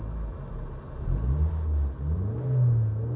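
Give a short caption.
Opel Astra Coupe Bertone engine with an aftermarket exhaust, heard from inside the cabin while the car stands still. It idles low and steady.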